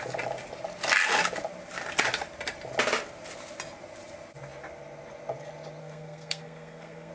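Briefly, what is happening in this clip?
Hands handling bread dough in a stainless steel mixing bowl.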